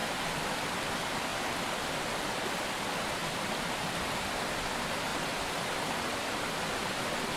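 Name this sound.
stream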